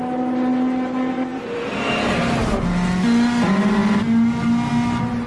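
Turbocharged Ford Fiesta rally car engine running hard at high revs, holding a steady note and then dipping and jumping in pitch with throttle lifts and gear changes about two and a half seconds in. Tyres squeal briefly around the middle.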